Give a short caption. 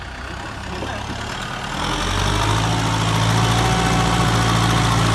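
Kubota farm tractor's diesel engine running under load as the tractor pushes soil with a front dozer blade.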